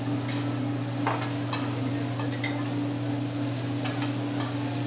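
Food sizzling on a hibachi flat-top griddle, with a metal spatula clinking against the griddle several times at irregular moments, over a steady low hum.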